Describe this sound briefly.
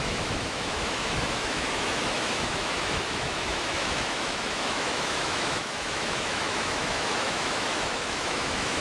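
Wind-driven lake waves breaking continuously in a storm, with gusty wind buffeting the microphone.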